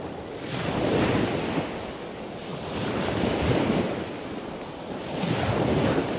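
A rushing, surf-like noise that swells and fades about every two and a half seconds, like waves washing in.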